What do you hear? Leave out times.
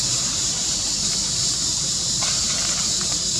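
A steady high-pitched hiss.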